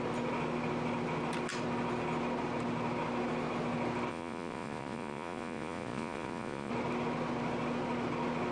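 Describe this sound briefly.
Steady machine hum from a fan-type appliance in a small room, holding a few fixed pitches.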